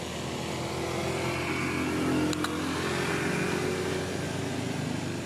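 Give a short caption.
A motor vehicle passing in the background.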